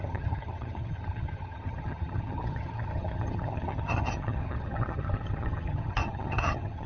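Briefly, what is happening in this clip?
Metal lid of a camping cook pot clinking as it is lifted off and set back on a pot of cooked rice on a portable gas stove.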